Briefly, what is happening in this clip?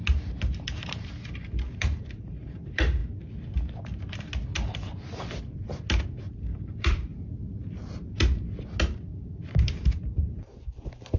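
French bulldog pawing at a ball on a wooden tabletop.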